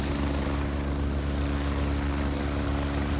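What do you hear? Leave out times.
Leonardo AW109SP helicopter running on the ground, its twin turboshaft engines and spinning main rotor making a steady hum with several steady tones.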